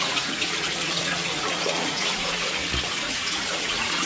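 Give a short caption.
Water from a small artificial rock waterfall splashing steadily into an ornamental pond, with a faint steady low hum underneath.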